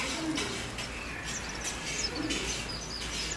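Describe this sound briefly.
Muscovy ducklings peeping as they feed.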